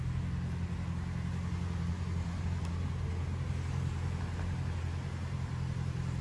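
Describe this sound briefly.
Street traffic.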